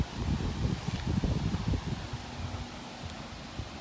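Wind buffeting a phone's microphone in low, uneven rumbles that ease off about halfway through.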